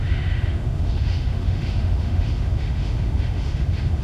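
Red felt-tip marker drawing loops on paper, a faint scratching of quick strokes over a steady low hum, with a brief faint high tone near the start.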